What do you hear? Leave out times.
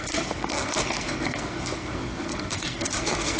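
Paper being folded and creased by hand: a continual run of soft crinkles and small crackles.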